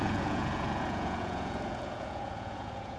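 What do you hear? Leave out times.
Club Car DS golf cart's single-cylinder gas engine running as the cart pulls away and drives around, growing louder and fainter several times as it moves off and comes back.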